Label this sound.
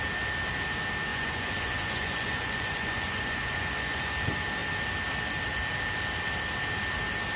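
plastic toy pieces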